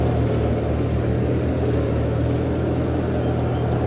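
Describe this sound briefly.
Steady low drone of an engine running without change, with a few faint ticks over it.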